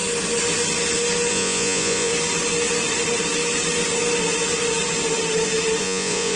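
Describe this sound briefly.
Zipline trolley pulleys running along the steel cable, a steady whirring whine with hiss.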